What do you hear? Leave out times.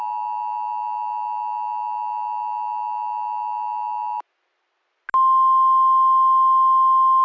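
Emergency Alert System alert tones.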